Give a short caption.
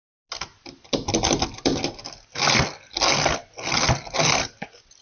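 Small die-cast toy car rolled back and forth on the cardboard bottom of a box.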